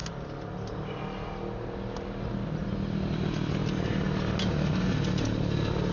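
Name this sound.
vehicle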